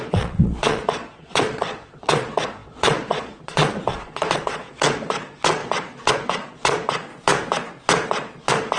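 Veritas low-angle jack plane shooting the end grain of a walnut piece on a shooting board: a quick series of crisp planing strokes, about two a second, as the blade slices shavings off the end grain.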